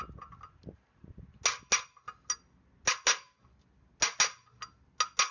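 Hammer striking a steel socket held against a new wheel bearing outer race in a VW T3 Vanagon brake disc hub: sharp metallic taps, mostly in quick pairs about once a second, each with a brief ring. These are extra taps to make sure the already-seated race is fully bottomed out.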